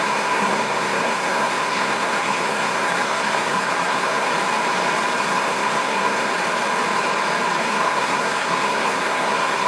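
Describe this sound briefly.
Handheld gas torch burning steadily.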